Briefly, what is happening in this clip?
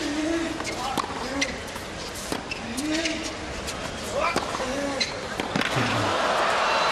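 Tennis rally on a hard court.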